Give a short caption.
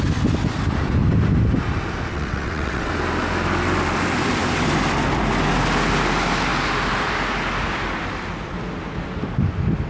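Traffic on a wet, slushy road.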